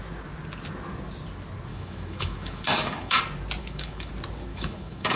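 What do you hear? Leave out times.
Small screwdrivers prying at the plastic housing of a VW Passat brake pedal switch: about six sharp plastic clicks and snaps at irregular intervals.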